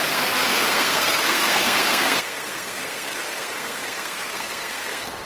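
Running water, a steady rushing noise that drops abruptly to a quieter level about two seconds in, then softens a little more near the end.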